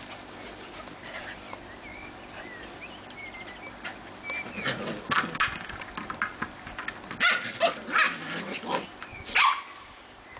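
Eight-week-old Samoyed puppies barking and yapping in play, a run of short, sharp, high barks starting about halfway through, the loudest few near the end.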